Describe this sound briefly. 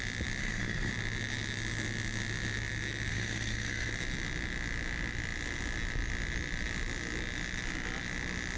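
Steady, unbroken high-pitched chirring of insects in a summer field.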